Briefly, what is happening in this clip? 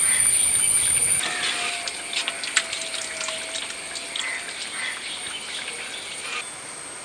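Wire-mesh skimmer scooping boiled rice out of its hot cooking water in an aluminium pot and tipping it into a perforated steamer.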